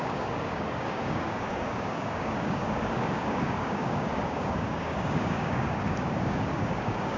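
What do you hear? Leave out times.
Road traffic: a queue of lorries and cars idling and creeping forward, a steady rumble of engines and road noise.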